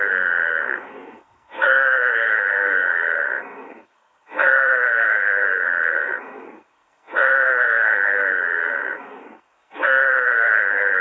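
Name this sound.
giraffe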